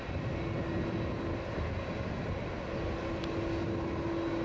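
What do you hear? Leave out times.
Boeing 767-300's twin jet engines running with a steady whine.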